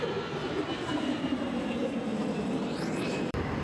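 Loud, steady engine and traffic noise from vehicles on a busy multi-lane road below an overpass.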